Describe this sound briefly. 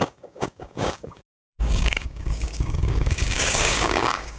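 Close-miked biting and crunching of chunks of powdery white ice, a dense run of crisp crackles and crunches.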